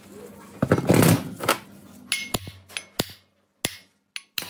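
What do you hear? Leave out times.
Old single-phase exhaust-fan motor being taken apart on a steel bench: a scraping clatter as the rotor comes out of the stator.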